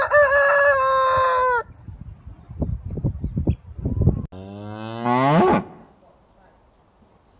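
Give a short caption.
Farm poultry, a turkey and chickens, calling in a series of separate calls.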